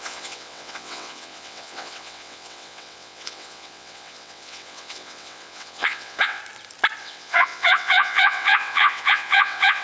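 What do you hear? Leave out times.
Wild turkey hen clucks and yelps made on a mouth-blown turkey call: three sharp clucks.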